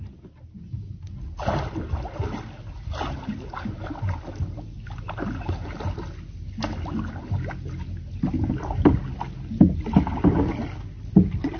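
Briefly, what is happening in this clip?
Wooden paddle dipping and pulling through river water beside a small wooden canoe, with irregular splashes and knocks.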